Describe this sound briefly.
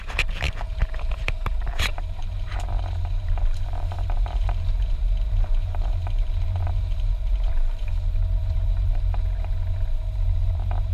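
Fishing boat's engine running under way, a loud, steady low rumble, with scattered clicks and knocks from gear on deck.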